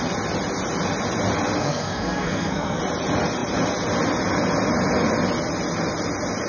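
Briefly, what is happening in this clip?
Oxy-fuel rosebud heating torch flame hissing steadily while it heats square tubing for bending.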